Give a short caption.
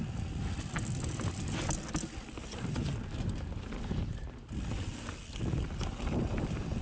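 Mountain bike descending a steep dirt trail: tyres on dirt and a continuous rattling clatter from the bike over rough ground, with a rumble that swells and fades.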